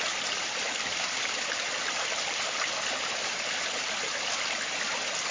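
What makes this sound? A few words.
spring water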